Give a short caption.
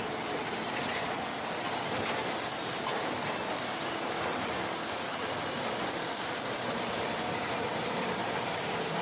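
High-speed side-seal shrink-wrap packaging machine running, its conveyors and sealing mechanism making a steady mechanical clatter.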